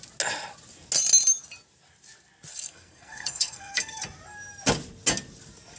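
Hand tools clinking against the steel front wheel hub and hub nut of a Suzuki Multicab as pliers and a wrench work the nut loose to get at the spindle bearing. Scattered sharp metallic clinks, a bright cluster about a second in, a short lull, then more clicks and two hard knocks near the end.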